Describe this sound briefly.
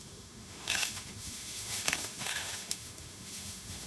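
Hinged wire grill basket being closed over meat and fastened by hand: a few light, scattered metal clicks and rattles of the wire, over a faint low background hum.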